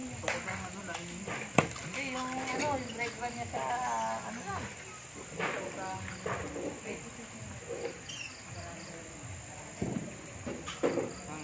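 Wood fire of glowing embers and logs giving a few sharp pops, the loudest about one and a half seconds in. A steady high whine runs under it.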